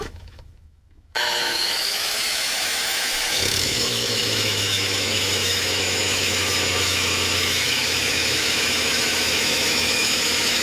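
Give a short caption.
Electric angle grinder with a cut-off wheel cutting the steel of a semi-truck's muffler heat shield.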